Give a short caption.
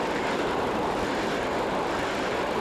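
ICE high-speed electric train passing at speed with a loud, even rushing noise.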